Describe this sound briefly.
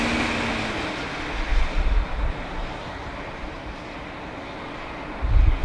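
Ambulance driving past.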